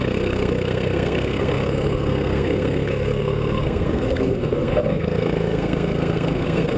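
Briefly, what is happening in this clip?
Go-kart engine running while the kart is driven, its pitch rising and falling with the throttle.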